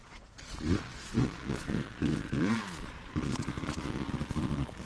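A dirt bike's engine revving up and down several times as it rides through the woods, then holding a steady note about three and a half seconds in. A few crunches of dry leaf litter come at the start.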